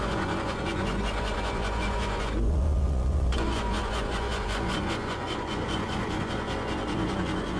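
Half-horsepower HYET 6-inch bench grinder/buffer motor running steadily with a rusty axe head pressed against its wheel, a scratchy grinding rub over the motor's hum. For about a second near the middle the grinding noise drops away, leaving a deeper hum.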